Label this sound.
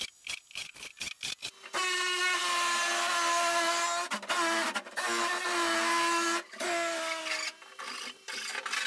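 file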